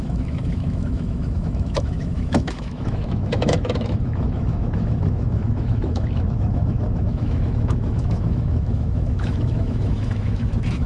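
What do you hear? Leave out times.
Steady low rumble of a small fishing boat running, with now and then a sharp knock.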